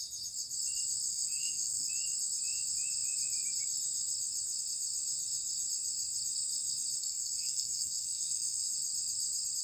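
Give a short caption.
Dense, steady chorus of night insects, crickets trilling.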